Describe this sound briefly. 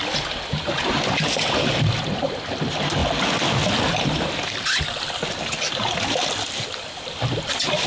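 Small boat's hull slapped by choppy ocean waves as it drifts, with wind buffeting the microphone.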